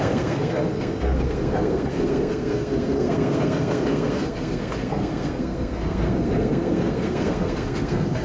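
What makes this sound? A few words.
freight train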